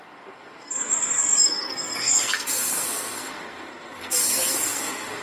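A vehicle passing in the street. About half a second in there is a thin high squeal, followed by two hissing bursts, around two and a half seconds in and near four and a half seconds in.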